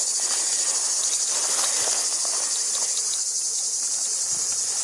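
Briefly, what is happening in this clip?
Steady, high-pitched chorus of insects chirring, from cicadas or crickets.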